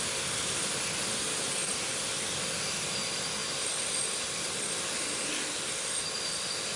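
High-pressure water spray hissing steadily against a muddy green glass soft-drink bottle held in the jet. It starts abruptly and cuts off shortly before the end.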